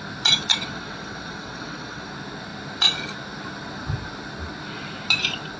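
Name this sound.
spoon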